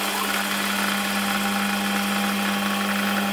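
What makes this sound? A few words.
lathe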